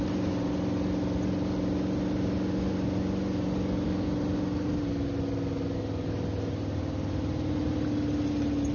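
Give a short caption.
Sand rail's engine running hard on the dunes, heard from on board with wind rushing past.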